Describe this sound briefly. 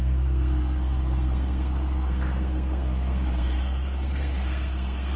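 Bobcat S175 skid-steer loader's diesel engine running under load as it works its bucket, its drone swelling and easing.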